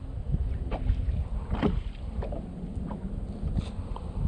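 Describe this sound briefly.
Electric trolling motor humming steadily.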